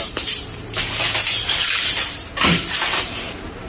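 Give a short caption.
Irregular sharp clicks and metal clanks of a microwave's parts being handled and unscrewed while its door handle is taken off.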